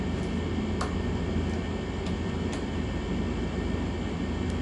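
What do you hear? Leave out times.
Steady low hum and hiss, with a few faint, scattered clicks of a bike multi-tool's hex key working in the top of a Suntour XCM suspension fork.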